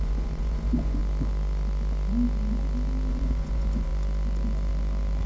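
Steady low electrical hum from the recording setup, with a few faint clicks and taps as a Kuhl's pipistrelle bat feeds and shifts about on a dish of larvae. A small cluster of clicks comes near the end.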